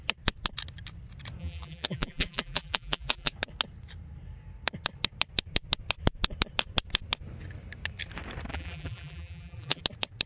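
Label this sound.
tool on rock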